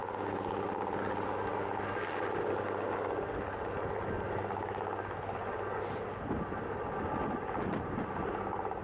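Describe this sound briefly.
Twin-turbine Aérospatiale AS 332 Super Puma helicopter flying away after take-off.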